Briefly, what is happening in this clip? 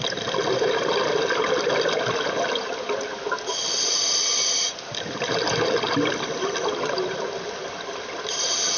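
Scuba diver breathing through a regulator underwater.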